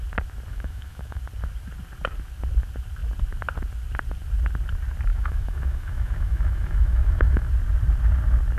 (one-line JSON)
{"title": "Merritt Trail, St. Catharines, ON, Canada - The Twelve | Abandoned GM Lands", "date": "2020-07-24 13:15:00", "description": "The lower Twelve Mile Creek in the City of St. Catharines ON has been entirely reconstructed for industrial use since the mid nineteenth century, first for the Welland Canal then for DeCew Generating Station. An abandoned General Motors plant sits on the east side of the lower Twelve. I set my H2n recorder opposite that site on the Merritt Trail on the west side of the creek then threw a hydrophone some meters out into the water. Above water, we hear many birds, Canada Geese honking and shaking, my dog panting and city traffic. Below water, the sounds are a mystery as there is no way to see the life that carries on in this murky water. One week before this recording, an environmental report was submitted to the City regarding storm sewer outfalls from the abandoned plant, including that the former GM sewer and municipal sewer outfalls exceed the PCB threshold. The Twelve empties into Lake Ontario, one of the Great Lakes which hold 23% of the world's surface fresh water.", "latitude": "43.17", "longitude": "-79.27", "altitude": "88", "timezone": "America/Toronto"}